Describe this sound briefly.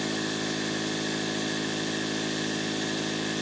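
Steady, unchanging machine hum made of several low tones.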